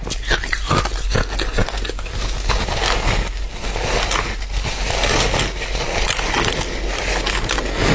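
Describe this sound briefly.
Shaved ice being bitten and chewed close to a clip-on microphone: a steady, dense run of crisp crunches.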